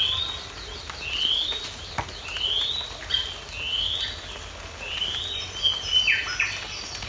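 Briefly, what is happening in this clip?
Birds calling in woodland: scattered chirps.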